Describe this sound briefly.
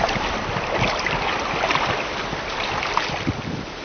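Small waves lapping and splashing against a stony lakeshore, with irregular little splashes over a steady wash, and wind on the microphone.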